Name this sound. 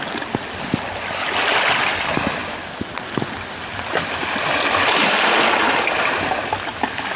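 sea waves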